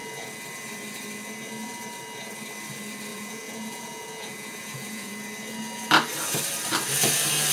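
A Lego electric motor running steadily, whining as it turns the gear train and rotor of a Lego Wankel rotary engine model. About six seconds in there is a sharp click, and after it the mechanism runs louder and rougher.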